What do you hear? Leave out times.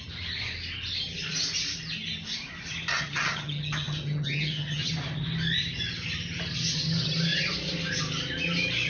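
Blue-fronted Amazon parrot squawking and chattering in a run of repeated short calls and clicks.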